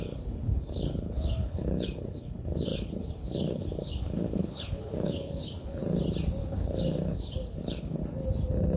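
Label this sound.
cat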